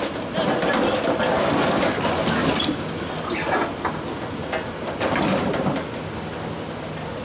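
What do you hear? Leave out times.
Excavator diesel running steadily at a track demolition.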